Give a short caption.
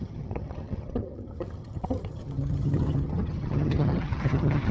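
Mountain bike ridden fast down a dirt trail, heard from a handlebar-mounted camera: wind buffeting the microphone over the rumble and rattle of tyres and bike, loud and steady for most of the time.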